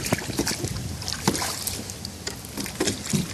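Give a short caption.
Wooden oars of a rowing boat dipping and pulling through the water, with splashing and water swishing past the hull and a few short knocks. Wind buffets the microphone with a low rumble.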